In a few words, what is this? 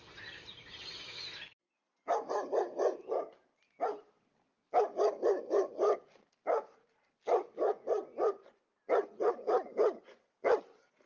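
animals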